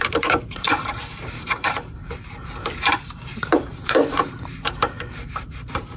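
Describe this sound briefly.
Hand work on a car's coolant hose and its clamp: irregular rubbing, scraping and clicking, in short spells with quiet gaps between.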